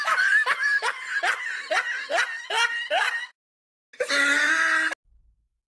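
A man laughing hard: a run of short ha-ha pulses, about two or three a second, then after a brief pause a longer drawn-out laugh that cuts off suddenly.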